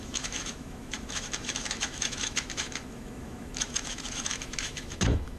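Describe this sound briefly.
3x3 speedcube turned at speed during a speedsolve.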